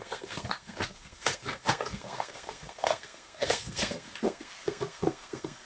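Cardboard packaging being handled: the white inner box rubbing, scraping and knocking against the outer box as it is pulled out, in many short, irregular rustles and squeaks.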